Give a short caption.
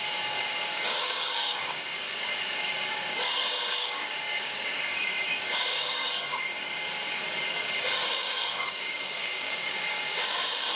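An automatic CNC brake lining drilling machine running.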